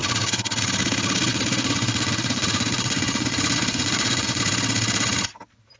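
Wood lathe running while a hand-held carbide turning tool cuts an off-center-mounted padauk disc: a fast, even rattle over a low hum. It starts sharply and cuts off abruptly near the end.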